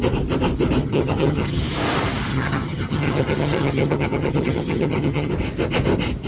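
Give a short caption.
Felt-tip pen scratching faintly on paper in quick, irregular back-and-forth strokes as an area is coloured in.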